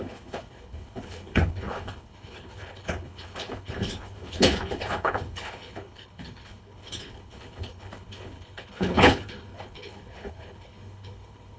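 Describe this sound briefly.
Scattered knocks and clanks from a weight bench and an 85 to 90 lb loaded barbell as the lifter lies back and takes the bar from its rack.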